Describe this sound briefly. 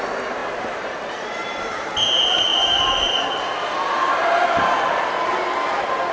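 Background crowd chatter in a swimming arena.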